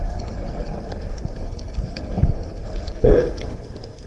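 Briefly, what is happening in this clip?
Muffled underwater water noise through a diving camera's housing.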